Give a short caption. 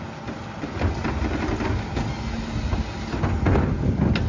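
Rear-loading McNeilus garbage truck running at the curb while recycling carts are tipped into its hopper by the hydraulic cart tipper.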